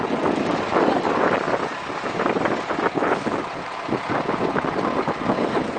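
Moving truck running along a farm track, with wind buffeting the microphone in an uneven, fluttering rush.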